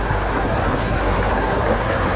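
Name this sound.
bus engine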